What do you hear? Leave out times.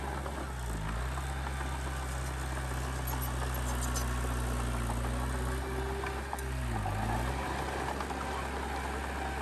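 Heavy diesel engine of earthmoving machinery running loud and steady.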